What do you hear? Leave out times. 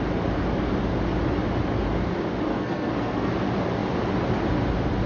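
Steady low hum of a cargo ship's engines and machinery under an even rush of wind and sea.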